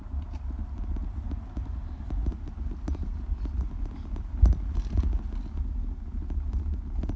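Bicycle and its mounted camera rattling over brick paving, with irregular sharp knocks over a steady low wind rumble on the microphone.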